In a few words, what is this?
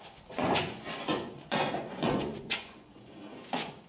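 exhaust pipe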